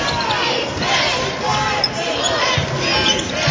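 Basketball court sound: a ball dribbled on the hardwood floor with uneven thuds, over crowd voices and short squeaks.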